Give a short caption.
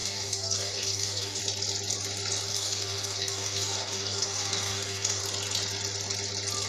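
Electric water-pump motor humming steadily with a low, even drone, over water churning with the foamy wash in a top-load washing machine tub.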